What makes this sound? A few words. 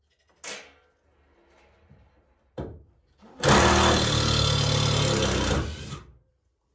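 power drill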